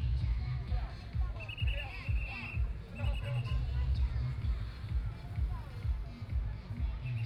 內湖區港富里, Taipei City - Traditional Festivals
Traditional Festivals, Distance came the sound of fireworks, Traffic Sound
Please turn up the volume a little. Binaural recordings, Sony PCM D100+ Soundman OKM II
12 April 2014, ~21:00